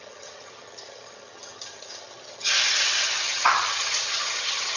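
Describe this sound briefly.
An omelette frying in a non-stick pan on a gas stove: a steady sizzle with many scrapes and taps of a metal utensil against the pan.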